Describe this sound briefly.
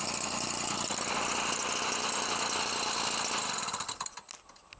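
Homelite 30cc two-stroke engine turning a model-aircraft propeller.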